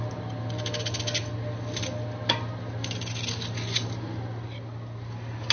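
Kitchen knife slicing through an onion held in the hand, the rings dropping into a stainless steel pan: soft crisp cuts and light taps, with a sharper metal clink near the end, over a faint steady low hum.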